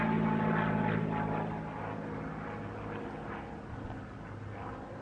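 A steady engine drone that slowly fades away.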